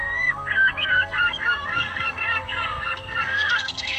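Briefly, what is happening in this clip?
A flock of birds calling, with many short honking calls overlapping one another throughout.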